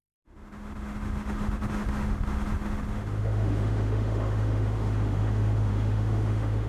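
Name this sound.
motorboat engine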